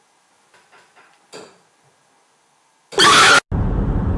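Near quiet with a few faint small sounds, then about three seconds in a short, very loud burst of sound. It is followed by a steady low rumble inside a car.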